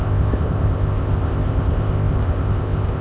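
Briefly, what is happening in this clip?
Car driving on a snow-covered road, heard from inside the cabin: a steady low rumble of engine and tyre noise.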